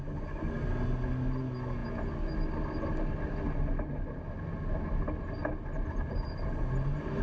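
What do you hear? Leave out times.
Side-by-side UTV engine running under load on a rough dirt trail.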